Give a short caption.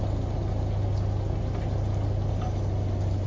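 Washing machine running with a steady low hum, mixed with the even rush of running water from a shower and falling rain.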